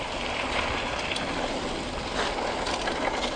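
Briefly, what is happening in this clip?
Mountain bike ridden over a bumpy dirt trail: steady tyre noise with the bike rattling and clattering, and sharp knocks as it hits bumps.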